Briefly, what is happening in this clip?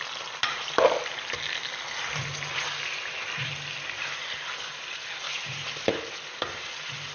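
Raw chicken pieces sizzling in hot oil in a karahi on a high flame. There is a steady hiss with a few sharp knocks scattered through it, typical of a spoon turning the chicken against the pan.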